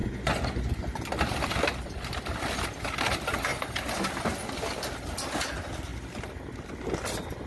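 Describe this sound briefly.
Excavator's diesel engine running under load while its grapple crunches and tears through the wreck of a scrapped motorhome: repeated cracking and crashing of metal and wood.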